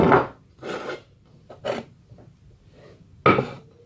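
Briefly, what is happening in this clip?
Plates and a bowl being handled and set down on a wooden board: a series of clinks and knocks.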